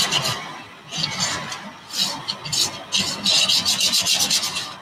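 Paintbrush scrubbing oil paint onto a stretched canvas in a run of short scratchy strokes, coming fastest and thickest from about three seconds in.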